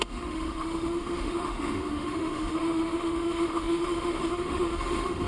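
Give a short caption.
Bicycle setting off and picking up speed.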